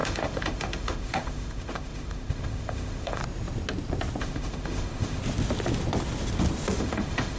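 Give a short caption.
A cat playing with a stuffed toy against a paper bag on carpet.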